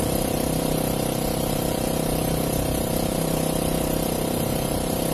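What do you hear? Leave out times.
Small gasoline engine on an outrigger fishing boat running steadily at an even, unchanging speed.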